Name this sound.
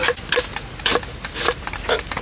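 knife chopping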